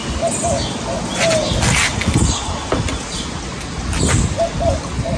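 A dove cooing in two three-note phrases, one about half a second in and one near the end. Between them come a few sharp clicks and knocks of small parts and tools being handled.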